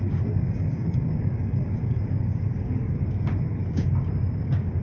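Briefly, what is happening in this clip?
Suburban electric train running at speed, heard from inside the carriage: a steady low rumble from the wheels and carriage, with a few sharp clicks scattered through it and a faint high steady tone above.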